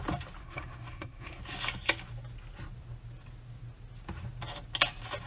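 Hands handling a small trifold wallet and its card hang tag: faint rustling with a few short clicks and taps, over a low steady hum.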